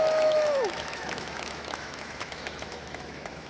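Audience applauding, with a few long held cheers at different pitches that glide down and stop about a second in. The clapping then thins out and fades.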